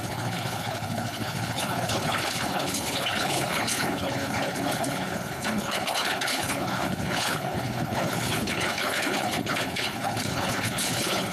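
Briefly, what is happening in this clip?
Kobelco SK200 hydraulic excavator working, its diesel engine running steadily with the note dipping and rising now and then. Many short knocks and scrapes sound over it as the steel bucket works broken concrete rubble.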